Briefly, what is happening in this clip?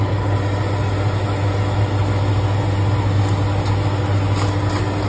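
Metal tongs and a spatula clicking and scraping on aluminium foil and an oven rack in two short spells, as barbecued ribs are lifted out of the foil. A steady low hum runs underneath.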